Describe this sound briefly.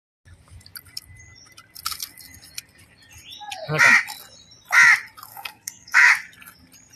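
A crow cawing over and over.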